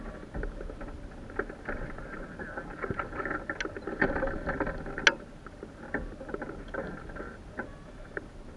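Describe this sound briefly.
Hang glider's sail fabric rustling and flapping in the wind, with frequent scattered clicks and knocks from the frame and harness fittings.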